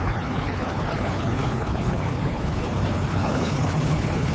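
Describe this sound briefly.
Heavy vehicle engines running at a steady speed with road noise, without revving.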